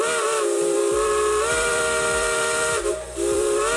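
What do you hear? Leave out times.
Several steam whistles on a pipe manifold sounding together in a chord, in three long blasts whose pitch wavers as each one opens, with steam hissing under and between them.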